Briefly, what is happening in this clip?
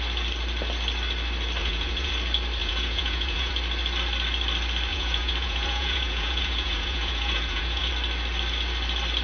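Old film projector running: a steady mechanical clatter of the film transport over a constant low hum.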